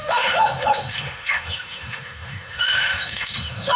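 Small metal clicks and clinks from carburetor parts and tools being handled during reassembly, with animal calls in the background.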